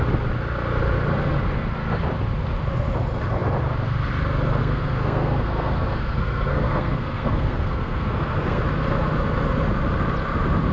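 Motorcycle riding steadily at road speed, heard from the rider's seat: a constant low engine hum with a rush of wind and road noise.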